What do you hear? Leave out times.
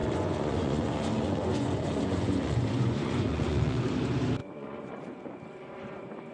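Vintage twin-engine piston propeller aircraft in formation, a Douglas DC-3 with three Beechcraft 18s, flying past with the drone of their radial engines. The sound builds steadily louder as they come overhead, and the engine pitch bends downward as they pass.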